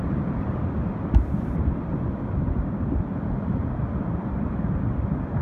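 Steady rush of river water around a moving inflatable raft, with wind buffeting the microphone. One sharp knock about one and a half seconds in.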